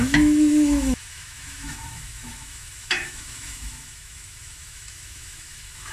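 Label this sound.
frying pan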